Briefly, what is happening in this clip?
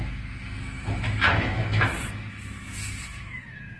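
Bin lorry's engine running with a steady low rumble.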